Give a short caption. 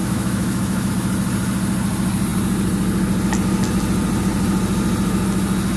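Arçelik front-loading washing machine running, its drum turning with a steady motor hum and low rumble.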